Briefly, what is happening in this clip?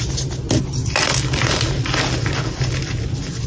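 Dyed gym chalk blocks and cornstarch powder crushed and crumbled between the fingers in a bowl: an irregular run of crunching and crackling with a few louder sharp snaps, over a steady low hum.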